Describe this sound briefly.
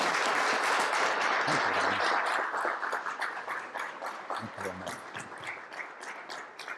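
Audience applauding.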